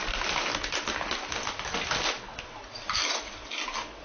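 A dog crunching crisps: a fast, irregular run of sharp crackles and clicks, with louder crunches about two seconds in and again about three seconds in.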